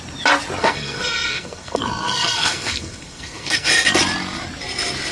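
An animal calling a few times, with several sharp clicks.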